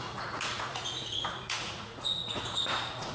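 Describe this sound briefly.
Table tennis balls clicking off paddles and tables in quick, irregular hits from several tables in play at once, with short high squeaks among the clicks.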